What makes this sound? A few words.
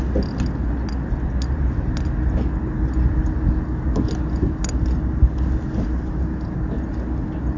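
fishing tackle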